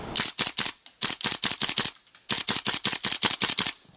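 Airsoft gun firing: a single shot, then two quick strings of sharp cracks at about seven or eight a second, with a short break between them.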